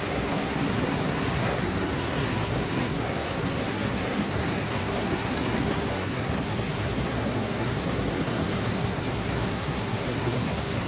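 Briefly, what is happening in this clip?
Steady, unbroken rush of a fast-flowing river.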